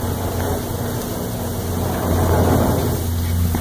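Large sliding table of a band saw pushed by hand along its carriage, with the saw switched off: a faint low rumble over a steady low hum, swelling a little past the middle.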